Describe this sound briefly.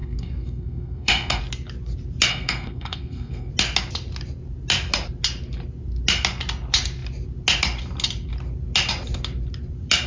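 Click-type torque wrench clicking as each cam cover bolt reaches its set torque of 140 inch-pounds.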